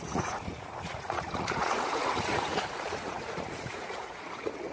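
Small waves splashing and washing against the rocks of a breakwater, with wind blowing on the microphone.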